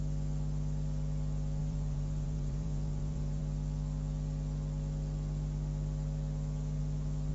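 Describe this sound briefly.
Steady electrical mains hum with a faint hiss, unchanging throughout; no other sound is present.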